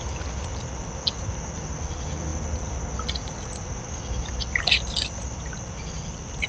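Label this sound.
raccoon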